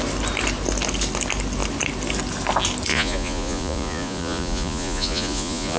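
Close-miked chewing with many small, scattered wet mouth clicks, then quieter sipping and swallowing from a can of soft drink over the last couple of seconds.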